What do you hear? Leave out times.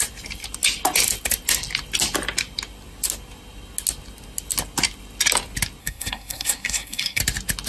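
Dry bar soap being cut with a snap-off utility knife blade: an irregular run of crisp, crunchy cracks and clicks as slivers and chunks of soap break off.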